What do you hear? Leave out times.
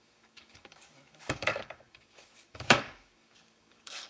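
Tool work on the rear air-spring top mount nuts: several bursts of a small power tool whirring with a wavering pitch, along with rustling and clatter.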